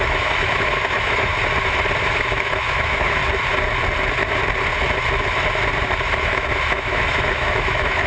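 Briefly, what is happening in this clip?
Motorcycle cruising steadily at highway speed, heard from the bike itself: a constant engine drone under loud wind noise on the camera microphone.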